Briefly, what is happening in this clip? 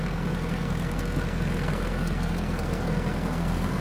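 Farm tractor's diesel engine running steadily, heard from the tractor with its front loader raised.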